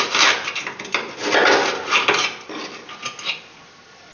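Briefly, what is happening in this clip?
A metal hand tool scraping, prying and clinking against the rusty sheet steel of a Triumph GT6 body shell, in irregular bursts. A few light ticks come first.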